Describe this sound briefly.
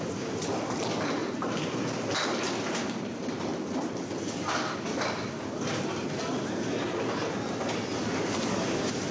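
Candlepin bowling alley din: a ball rolling down a wooden lane and pins being knocked, with a few sharp knocks, over a steady loud hubbub of voices and machinery.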